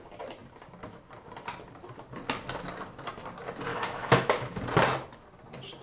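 Hands handling a headset in a clear plastic packaging tray: light plastic rustling with a few sharp clicks and taps, the loudest two near the end.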